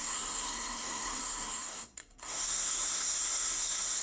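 Electric drill boring into the metal base of a finned heatsink, the motor running with a steady whine. It stops briefly about two seconds in, then starts again, louder.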